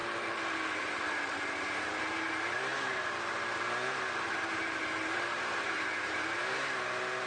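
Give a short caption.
Snowmobile engine running at speed, its pitch rising and falling as the throttle is opened and eased.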